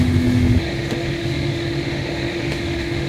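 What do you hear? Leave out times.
Vegetables stir-frying in a steel wok over a gas burner: steady sizzling with a metal ladle scraping and clanking against the pan, over a low steady hum.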